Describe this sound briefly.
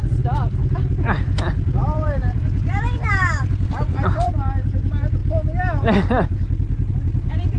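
Side-by-side UTV engine idling steadily, a low even rumble, with the machine sunk to its body in a mud hole. People's voices talk over it at times.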